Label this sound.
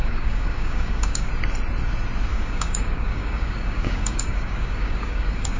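computer mouse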